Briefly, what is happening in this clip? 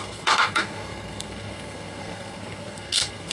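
A metal teaspoon clinking and tapping against a glass of water as it is dipped and wetted, in short clusters of sharp clicks.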